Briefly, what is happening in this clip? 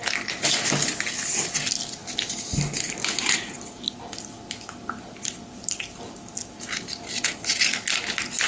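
A sheet of coloured origami paper being handled, folded and creased by hand: faint rustling and crinkling with many small crackles as the folds are pressed and adjusted.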